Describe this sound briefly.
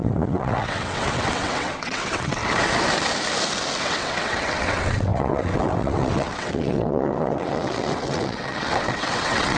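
Wind buffeting the microphone during a fast descent on a groomed ski piste, mixed with the hiss and scrape of skis or board on the snow, the noise swelling and dipping with the turns.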